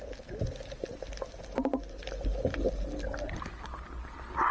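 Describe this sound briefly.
Water heard from just under the surface.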